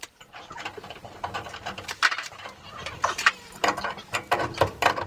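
Irregular metal clicks, knocks and scrapes as a copper pipe is fitted into a threaded adapter by hand.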